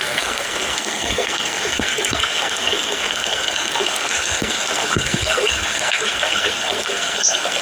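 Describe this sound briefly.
Shallow stream running and trickling over rocks, with scattered light knocks and clicks of bamboo sticks being handled and set down in the water.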